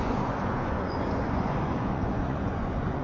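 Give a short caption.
Steady low outdoor background rumble with no distinct event.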